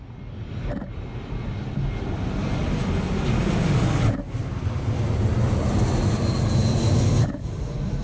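Jet airliner's engines rumbling as it passes low overhead, growing louder toward the middle with a faint high whine on top. The sound drops out sharply for an instant about half a second in, near halfway and near the end.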